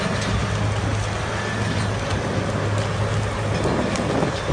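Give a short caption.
Tractor engine running steadily under load as a Savannah Global 1720 stump puller's spiked wheel rips stumps and roots out of the soil, with scattered cracks and crunches of breaking roots and earth.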